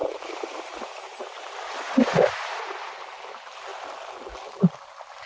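Steady rush of sea water and wind past a moving boat. Two quick low thumps come about two seconds in, and another about four and a half seconds in.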